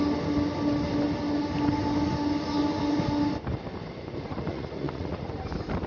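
Train horn held steadily for about four seconds over the running noise of a moving train, heard from an open carriage door. The horn cuts off suddenly, and the rolling train with wind rush carries on.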